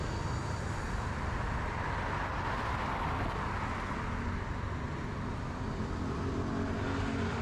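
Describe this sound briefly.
Street traffic noise: a steady low engine rumble.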